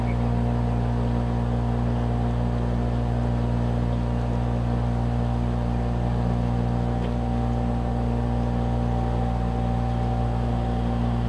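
Boat engine running at a steady cruising speed, a constant low drone with no change in pitch.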